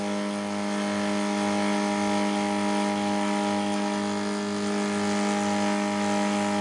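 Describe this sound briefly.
Milling machine spindle driving a homemade two-insert carbide cutter through cold-rolled steel.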